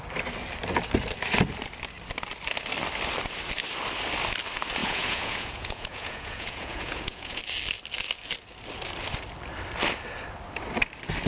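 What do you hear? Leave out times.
Rustling leaves and crumbling soil as rutabagas are handled and the dirt is knocked off their roots, with a few sharp knocks scattered through.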